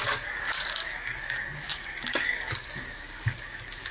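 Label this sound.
foil lid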